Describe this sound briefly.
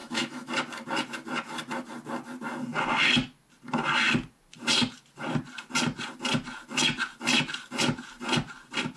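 Wooden stylus scraping the black coating off a scratch-art card in quick, short, repeated strokes, pausing briefly a few times.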